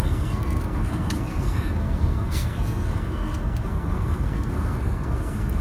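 Steady low rumble of road and engine noise heard inside the cabin of a moving car.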